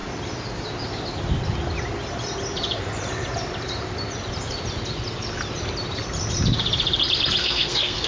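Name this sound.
electric outboard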